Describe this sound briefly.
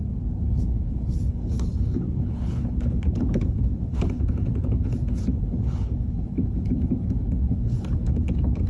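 Typing on a computer keyboard.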